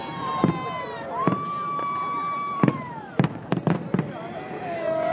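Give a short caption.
Aerial fireworks bursting over the bay: a dozen or so sharp bangs at irregular intervals, heard through a phone microphone, with the voices of onlookers calling out between and over them.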